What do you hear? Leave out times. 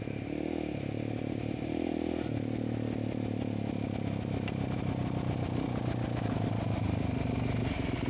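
Suzuki DR-Z400SM single-cylinder motorcycle approaching.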